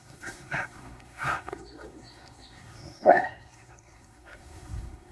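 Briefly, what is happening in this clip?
A dog barking during play.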